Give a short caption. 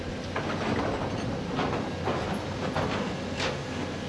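CAT 320D hydraulic excavator's diesel engine running steadily under load while its steel bucket scrapes and knocks against large rocks, with repeated clattering thuds of stone, including boulders dropped into a steel dump-truck body.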